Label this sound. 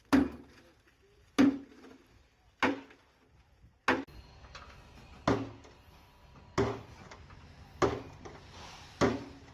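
percussion beat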